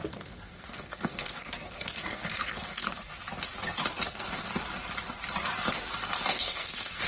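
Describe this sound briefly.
Thin egg omelette frying in a hot frying pan.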